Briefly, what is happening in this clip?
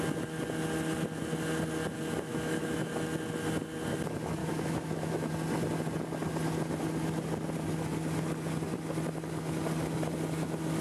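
Motorboat engine running at a steady speed: a loud, even drone that holds one pitch.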